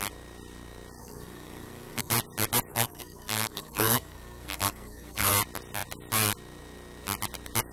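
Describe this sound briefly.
Steady electrical hum, with a person speaking in short, broken bursts over it.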